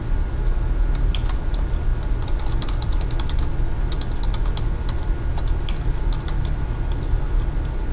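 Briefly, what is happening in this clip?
Irregular clusters of light clicks and taps, several at a time with short gaps between clusters, over a steady low room hum.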